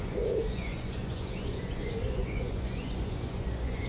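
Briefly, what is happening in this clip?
Dawn chorus of many songbirds singing high chirps and trills together.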